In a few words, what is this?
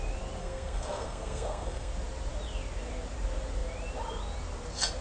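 spoon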